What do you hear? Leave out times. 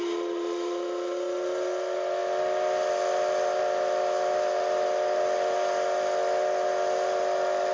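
Steam whistle of the C62 2 steam locomotive blowing one long blast. It opens on a rush of steam hiss.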